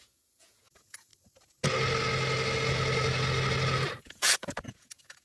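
Milling machine running with a small end mill cutting an aluminium heat-sink block, a steady machine sound with a hum and several steady tones. It starts abruptly about one and a half seconds in, stops about two seconds later, and starts again near the end. A single sharp crack about four seconds in is the loudest moment.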